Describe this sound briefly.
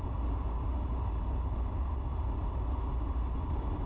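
Motorcycle riding at steady speed: a continuous deep rumble of engine, road and wind noise, with no changes or distinct events.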